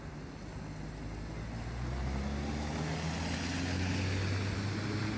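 Cars driving past on a snow-covered road, engines and tyres growing louder about one and a half seconds in as they come close.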